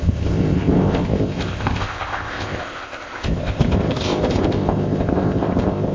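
Wind buffeting the bike-mounted camera's microphone and tyres running over a loose gravel trail as a mountain bike descends, with many sharp clicks and rattles from stones and the bike. The rumble eases for about a second and a half around the middle, then returns with a knock.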